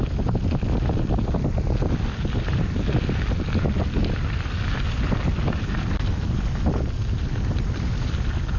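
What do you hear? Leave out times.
Mountain bike descending a dirt trail: steady wind noise on the microphone over the tyre noise, with occasional knocks and rattles as the bike runs over bumps.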